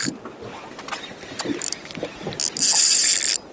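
Spinning reel cranked in two short bursts, a high whir of the gears and line pickup, the first at the start and the second about two and a half seconds in.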